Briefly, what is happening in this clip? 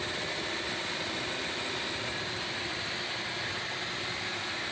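Sawmill carriage band saw running as the log carriage moves a long debarked log.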